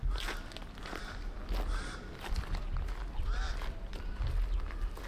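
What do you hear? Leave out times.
Footsteps on a gravel-strewn dirt road: an irregular run of steps from people walking, with a low steady rumble underneath.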